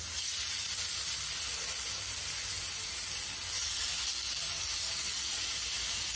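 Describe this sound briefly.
Thin chicken breast fillets frying in hot oil on a flat comal griddle, a steady sizzle that swells louder several times as more pieces are laid down on the hot surface.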